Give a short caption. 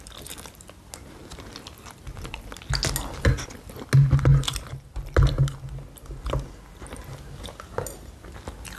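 Close-miked eating: a person chewing and biting food, with wet mouth sounds, crunchy bites and several sharper clicks and knocks.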